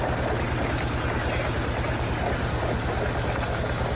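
An engine running steadily, a low even throb that does not change.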